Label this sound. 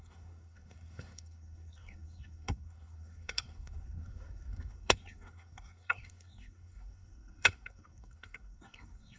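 digging tool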